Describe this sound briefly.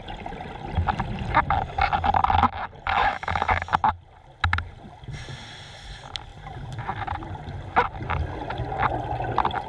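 Scuba diver breathing through a regulator underwater.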